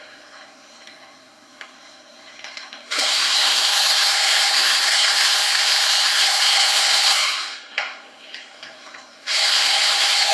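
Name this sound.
power drill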